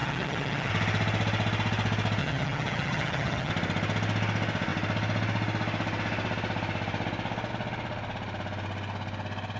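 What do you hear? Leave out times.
Single-cylinder diesel engine of a home-built patpat four-wheel vehicle running with a steady, loud throb.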